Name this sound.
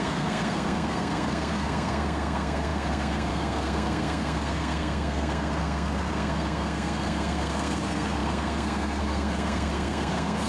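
diesel locomotive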